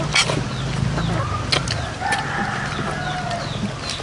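A rooster crowing in the background, one long call in the middle, with a few sharp clicks of spoons against plates.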